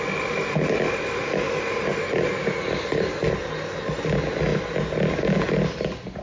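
Electric hand mixer running steadily with a high whine while creaming butter, its beaters knocking and scraping irregularly against the bowl.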